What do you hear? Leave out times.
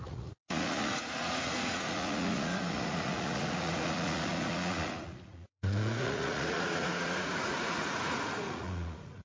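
Jeep Cherokee off-road engines revving hard on a steep muddy climb, the revs rising and falling sharply.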